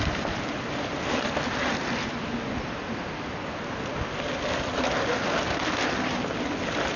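Mountain bikes rolling past on a sandy forest trail: a steady hiss of tyres on dirt that swells several times as riders go by.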